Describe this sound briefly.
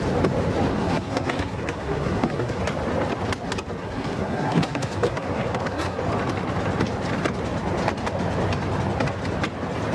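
Miniature steam railway train running along its track, heard from the carriage right behind the locomotive: a steady rumble of wheels on rail with many small irregular clicks.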